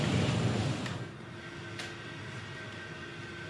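Steady air-handling hum of building ventilation machinery. A broad rushing noise drops about a second in to a quieter hum with a faint steady tone, and there are a couple of faint clicks.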